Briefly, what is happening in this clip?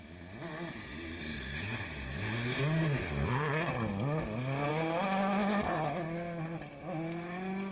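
A World Rally Car's turbocharged four-cylinder engine comes closer and gets louder.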